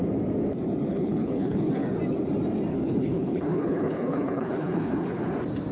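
Loud, steady rush of a jet airliner's engines and airflow heard from inside the cabin during the climb after takeoff. The sound turns duller about three and a half seconds in.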